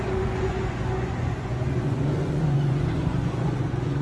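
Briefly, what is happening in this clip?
Road traffic passing.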